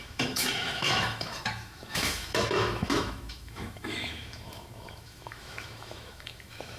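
A toddler drinking from a ceramic mug: several short, loud noisy sounds of sipping and handling the mug in the first half, then quieter.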